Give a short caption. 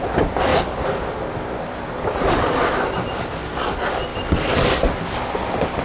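Scattered light clicks and knocks of hands fitting lock washers and nuts onto machine screws through computer fans.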